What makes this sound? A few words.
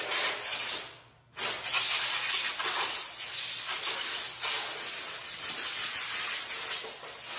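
air blow gun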